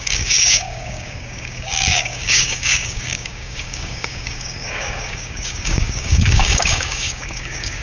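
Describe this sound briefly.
Hooked rohu fish splashing in shallow water at the bank in a few separate bursts.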